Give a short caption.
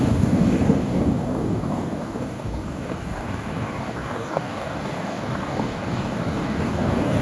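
Sea waves crashing and washing in over a pebble beach.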